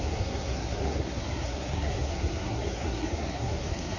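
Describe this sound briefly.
Muddy river water pouring over a low concrete weir and churning below it: a steady rushing noise.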